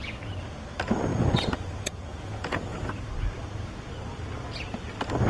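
Camera handling noise in two spells: rustling and bumping with a thin, steady high whine from the lens motor, about half a second in and again near the end. A few sharp clicks fall between them over a faint outdoor background.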